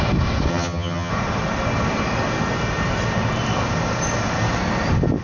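Union Pacific double-stack intermodal freight cars rolling past: a steady rumble and rattle of steel wheels on rail, with one sharp click about half a second in. The rumble eases near the end.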